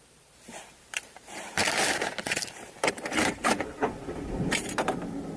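Keys jangling, with a quick run of clicks, knocks and rattles inside a vehicle. A steady low hum comes in about one and a half seconds in and carries on after the clatter stops.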